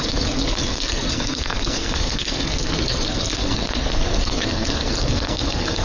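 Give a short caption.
Bacon sizzling in a frying pan: a steady hiss with many small sharp pops and crackles scattered through it.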